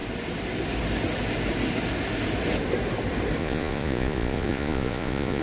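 Steady rushing outdoor noise with no distinct events, such as running water or wind on the microphone.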